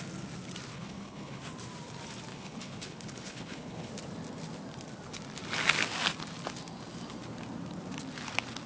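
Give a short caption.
Savannah monitor pushing through dry leaf litter and twigs, a faint crackling rustle.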